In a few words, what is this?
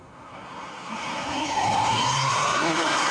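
edge trimmer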